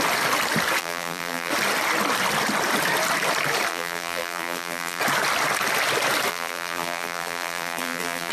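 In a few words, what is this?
stream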